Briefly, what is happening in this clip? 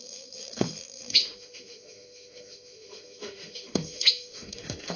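Irregular light taps and clicks of a common tailorbird pecking and hopping on a window's aluminium channel while hunting ants.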